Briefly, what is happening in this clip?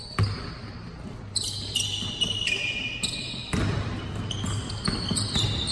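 Basketball bouncing on a hardwood gym floor.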